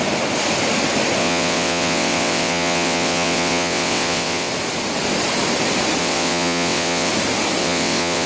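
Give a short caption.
Rocky mountain creek rushing over boulders and small cascades, a steady loud rush of water.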